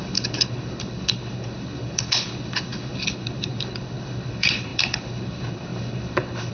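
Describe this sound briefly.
Scattered light metallic clicks and snaps as a spring tension clamp is squeezed with channel-lock pliers and a plastic hose retaining clip is fitted onto a washer drain bellow assembly.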